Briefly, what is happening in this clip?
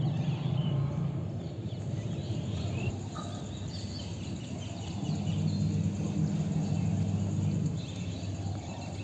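Small birds chirping and twittering over steady outdoor background noise, with a faint low hum that comes and goes.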